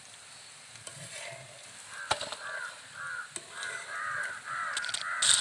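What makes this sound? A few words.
crow; frying fish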